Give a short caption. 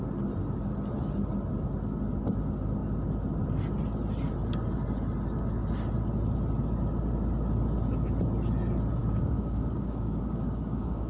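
Steady car cabin road noise: engine hum and tyre roar on a wet road while cruising at an even speed.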